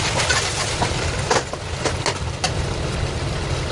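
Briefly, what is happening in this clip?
Mutton and tomatoes sizzling steadily in an aluminium karahi, with metal tongs and a spatula clinking and scraping against the pan.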